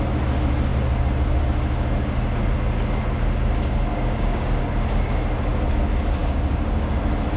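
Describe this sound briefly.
Engine of the vehicle towing a travel trailer, running steadily at low revs as it backs the trailer in slowly.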